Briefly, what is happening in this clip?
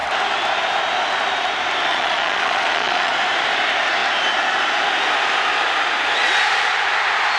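Football stadium crowd cheering in a steady, loud roar.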